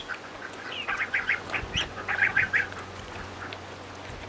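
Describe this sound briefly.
Domestic ducks quacking in repeated short bursts of calls.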